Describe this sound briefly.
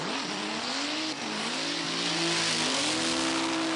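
Hyundai Genesis Coupe's twin-turbocharged 3.8-litre V6 drift car revving up and down hard while drifting, over the hiss and squeal of the rear tyres sliding and spinning. The sound jumps abruptly several times between shots.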